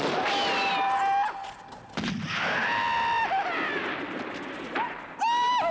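Three gunshots about two to three seconds apart, each followed by a long whining ricochet that holds its pitch and then drops away, the last one warbling.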